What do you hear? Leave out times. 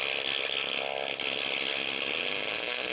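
Electric guitar played through a homemade sample-rate reducer/stutter fuzz circuit built on a breadboard, giving a dense, continuous, heavily distorted tone at a steady level.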